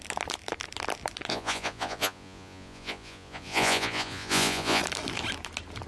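Clear plastic packaging bags crinkling and crackling as bagged squishies are handled and swapped between hands, in two spells with a short lull about halfway through.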